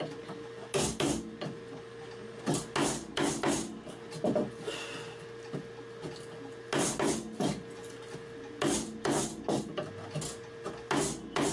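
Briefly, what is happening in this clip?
A mortise chisel being struck to chop a slanted mortise into a round wooden stool seat: sharp knocks come in quick groups of two to four, with a short pause between groups.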